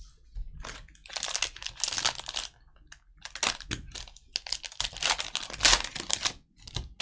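Plastic foil wrapper of a trading-card pack crinkling and tearing as it is ripped open by hand, a run of irregular crackles.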